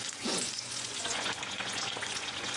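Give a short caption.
Battered raw-banana and chilli bajji deep-frying in hot oil in a kadai: a steady, dense sizzle and crackle of the oil bubbling around the fritters.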